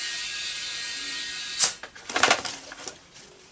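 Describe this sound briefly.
Air hissing with a whistling tone from an ATV tire being filled by a compressor while air still leaks past the bead.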